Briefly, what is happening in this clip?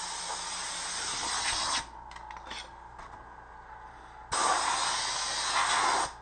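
Pistol-grip air blow gun blasting compressed air regulated to 80 psi: a short burst.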